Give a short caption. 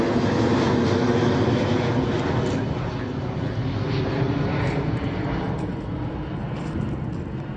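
Boeing 737-800's CFM56-7B jet engines running at takeoff-climb thrust as the airliner passes overhead just after lift-off.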